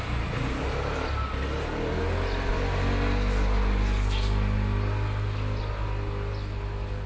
福鎮廟, 壯圍鄉新社村 - In the temple
In the temple plaza, Traffic Sound, Birdsong, Small village
Zoom H6 MS+ Rode NT4
Zhuangwei Township, Yilan County, Taiwan, 29 July 2014, 12:13